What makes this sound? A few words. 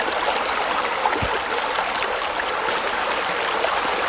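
water feature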